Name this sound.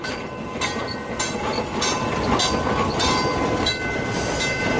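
trolley horn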